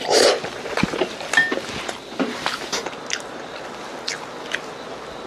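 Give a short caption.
A person eating stir-fried udon noodles: five short slurps.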